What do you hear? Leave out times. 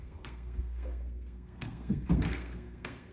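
Great Danes' paws and claws clicking and knocking irregularly on a hardwood floor as two dogs scuffle over a toy, over a steady low hum.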